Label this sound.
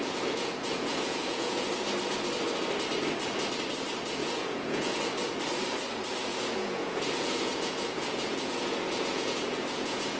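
dirt bike engine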